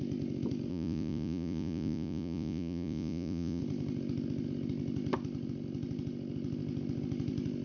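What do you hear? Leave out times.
Stihl MS 661 C two-stroke chainsaw idling steadily, with two sharp knocks as logs are set down.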